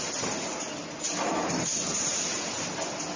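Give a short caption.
Multi-roller plate levelling machine line running: a steady mechanical hiss over a low hum.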